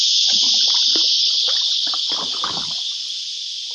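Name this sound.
cicadas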